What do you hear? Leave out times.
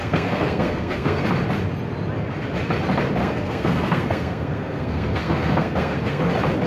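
Container freight train rolling past at close range.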